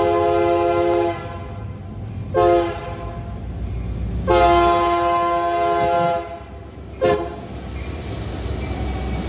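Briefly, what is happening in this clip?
Union Pacific freight locomotive horn sounding a string of long and short blasts as the train approaches and passes, the later blasts fainter. Under and after the horn, freight cars roll by with a steady rumble and wheel clatter.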